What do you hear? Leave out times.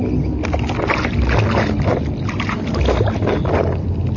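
Wind buffeting an outdoor microphone as a low, steady rumble.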